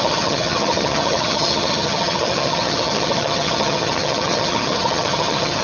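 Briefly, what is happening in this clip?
Abrasive blasting (sandblasting) cabinet running: a steady, even hiss of the air-and-grit jet working on a gold bangle to give it a matte finish.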